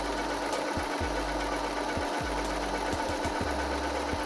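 Small portable electric sewing machine running steadily, driven by its foot pedal, its needle stitching through fabric.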